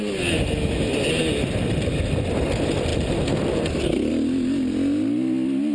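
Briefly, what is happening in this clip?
Dirt bike engine under way on a trail, its pitch climbing and falling again and again as the throttle is opened and closed.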